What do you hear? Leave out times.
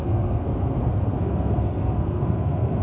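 Turboprop airliner cabin noise: the propellers and engines make a steady, loud drone with a deep hum and a faint steady whine above it.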